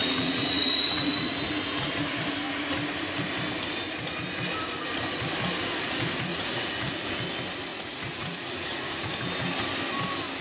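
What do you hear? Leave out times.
Small jet (gas turbine) engine mounted on a riding lawn tractor, running loudly with a high whine.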